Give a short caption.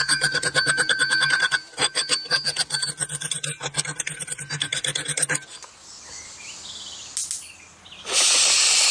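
Round file stroking across the edge of a forge blower's metal fan blade, the blade ringing with each stroke.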